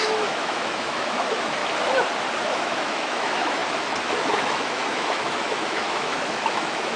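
Steady rushing of water in a shallow rocky creek, with faint light splashing of bare feet wading through it and a brief splash right at the start.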